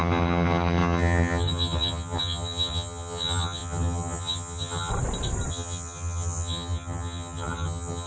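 Insects chirping: a faint, high chirp repeated about three or four times a second over a thin steady high whine, beginning about a second in after a stretch of dull background noise.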